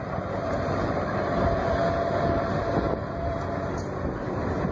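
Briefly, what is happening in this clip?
John Deere crawler bulldozer's diesel engine running steadily under load while it pushes brush and roots with a root rake, with a faint whine that wavers in pitch over the engine noise.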